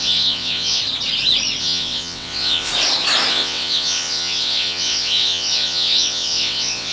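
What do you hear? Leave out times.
Many birds chirping at once: a continuous, dense high chatter with no breaks.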